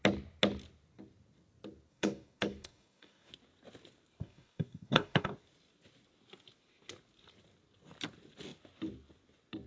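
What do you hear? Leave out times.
An axe chops into a peeled log to cut a notch.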